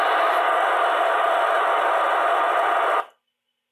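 FM transceiver's receiver static on the ISS 145.800 MHz downlink between the astronaut's transmissions: a loud, steady hiss with no signal on the channel. It cuts off abruptly a little over three seconds in.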